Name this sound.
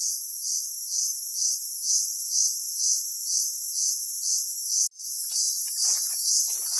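cricket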